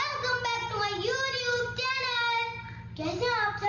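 A young girl singing, holding long notes that slide up and down in pitch, with a brief break about three seconds in.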